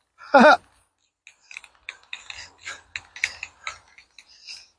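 A brief, loud vocal sound from a man, like a short hum or grunt, about half a second in, followed by faint, scattered light clicks and taps.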